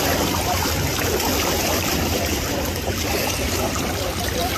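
Lakeshore ambience: lake water lapping and trickling at the edge, with faint voices of people around and a low steady rumble underneath.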